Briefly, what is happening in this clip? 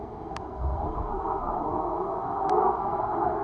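Air rushing over a camera's enclosed housing on a weather-balloon payload, heard muffled.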